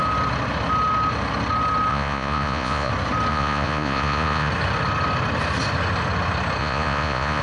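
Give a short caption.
2010 Mack GU712 dump truck's diesel engine running steadily.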